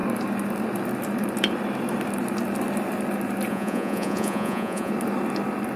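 Braising liquid simmering gently in a slow cooker around a beef pot roast: a steady bubbling hiss with scattered small pops over a low steady hum.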